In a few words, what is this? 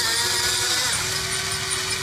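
RC excavator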